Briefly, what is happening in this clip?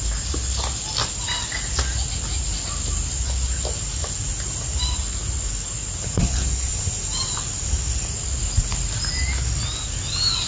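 Caba-trovão social wasps tapping and rasping on their papery nest: scattered faint ticks.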